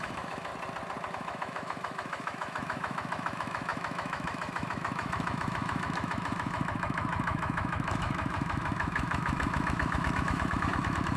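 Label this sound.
walking tractor engine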